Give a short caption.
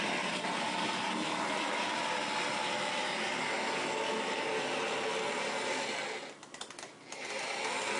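Small electric motor of an HO-scale model locomotive running with a steady whine over the track.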